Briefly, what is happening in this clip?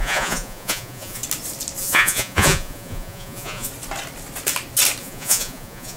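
Trading cards being handled.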